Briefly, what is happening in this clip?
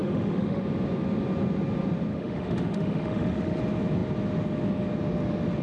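Steady cabin noise of an Embraer E-175 in flight, heard from a window seat: the airflow and engine roar of its GE CF34 turbofans.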